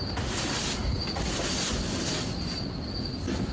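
Stiff bristles of a long-handled brush scrubbing dust and debris off a weathered window frame and siding, in several short rasping strokes. A steady high-pitched tone, like an insect, runs underneath.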